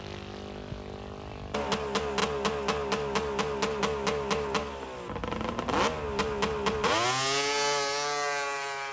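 A steady engine drone, then a snowmobile engine at the drag strip start line revved in quick regular pulses, about four a second. It then revs up and launches, its pitch climbing as it pulls away, and fades toward the end.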